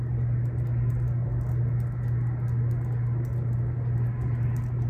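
Makeup brush bristles rubbing and tapping on the cheek as contour makeup is blended in: a fast, soft, scratchy patter of small strokes, over a steady low hum.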